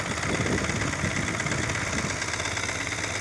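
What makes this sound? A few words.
boat engine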